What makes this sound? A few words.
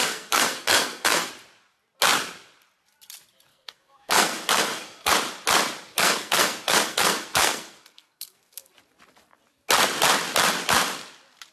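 pistol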